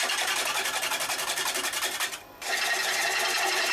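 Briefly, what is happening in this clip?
Bowl gouge making a shear pull cut on a winged kiln-dried pine blank spinning on a lathe: a steady, rapid, even chatter, since the gouge cuts air for much of each turn.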